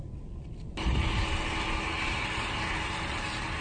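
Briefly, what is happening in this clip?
Wind buffeting the microphone, an uneven low rumble.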